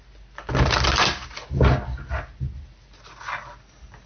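A deck of tarot cards being shuffled by hand: a few quick rustling bursts, the loudest about a second in, then fainter handling of the cards.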